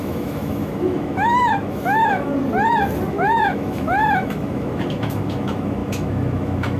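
Baby macaque giving a run of five short coo calls, each rising then falling in pitch, about two-thirds of a second apart, in the first half.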